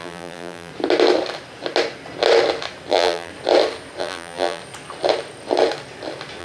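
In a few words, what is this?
chewing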